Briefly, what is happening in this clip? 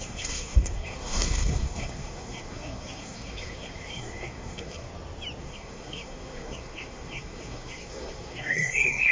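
Eurasian blackbird nestlings begging: faint, rapid high chirping throughout.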